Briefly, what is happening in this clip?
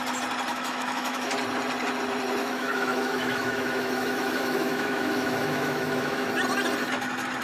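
Metal lathe running with a steady hum while the cutting tool turns a spinning steel workpiece held in the chuck.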